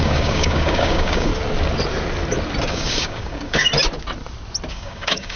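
Small electric utility vehicle rolling over a gravel path, a steady tyre-and-drive noise that dies away as it comes to a stop about three seconds in. A few sharp clicks and knocks follow.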